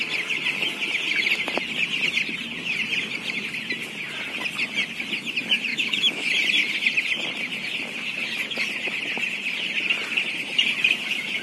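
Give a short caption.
A large flock of 16-day-old broiler chickens calling constantly: a dense mass of overlapping high-pitched peeps that never lets up.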